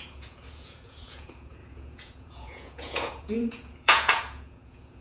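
Metal spoon clinking and scraping in a ceramic bowl, in short separate clicks, with a short, loud slurp from the bowl about four seconds in.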